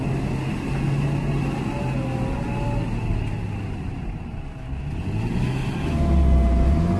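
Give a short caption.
JCB 3DX backhoe loader's diesel engine running steadily while the backhoe arm works.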